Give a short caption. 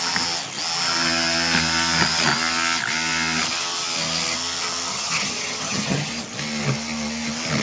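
Ryobi 18V cordless jigsaw cutting a round hole through a sheet-metal roof skin. The saw runs in three bursts.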